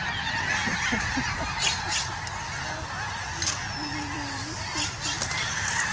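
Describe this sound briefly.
A large flock of geese honking: a dense, continuous chorus of many overlapping calls.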